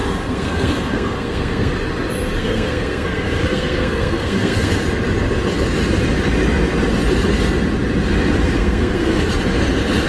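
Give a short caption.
Freight train of semi-trailers on flatcars rolling past at a steady speed.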